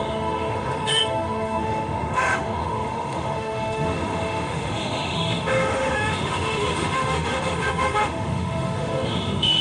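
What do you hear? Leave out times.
Vehicle horns honking again and again over steady road-traffic noise.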